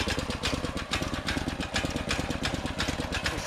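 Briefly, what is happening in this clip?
Honda GXV390 single-cylinder overhead-valve engine pull-started with the recoil starter: a short burst from the pull.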